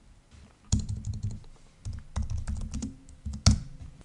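Typing on a computer keyboard: a quick run of keystrokes starting about a second in, with one sharper stroke near the end.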